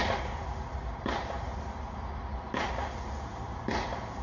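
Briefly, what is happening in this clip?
Small consumer firework cake (Brothers 'Performance') firing its comet and mine shots one after another.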